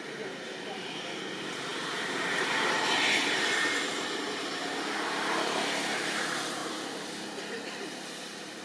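A distant engine sound that swells to a peak about three seconds in and then fades away, like something passing by.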